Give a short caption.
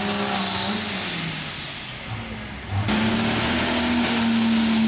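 Turbocharged diesel pulling tractors at full throttle against a weight-transfer sled, a high turbo whistle over the engine.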